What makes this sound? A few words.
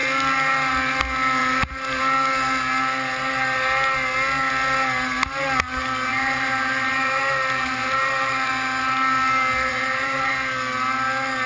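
snowmobile engine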